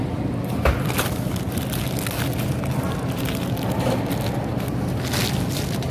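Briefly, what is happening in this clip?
Supermarket background noise.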